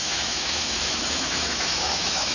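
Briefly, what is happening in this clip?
High-pressure washer jet spraying water onto a car's tyre, wheel arch and bumper and the muddy ground beside it: a steady hiss of spray.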